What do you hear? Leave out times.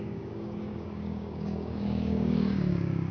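A motor vehicle's engine passing close by on the street.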